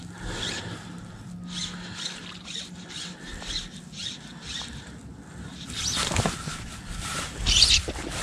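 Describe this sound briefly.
Scratchy rustling and handling noise of the angler's jacket and fly line close to the camera, with faint water sounds around the boat.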